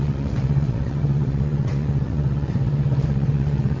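Steady low machine hum over a faint background noise.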